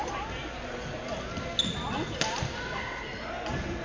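Badminton play in a large gymnasium: a sharp racket strike on the shuttlecock about halfway through and a short high squeak just before it, likely a court shoe on the wooden floor. Under it runs a steady murmur of players' voices from the other courts, echoing in the hall.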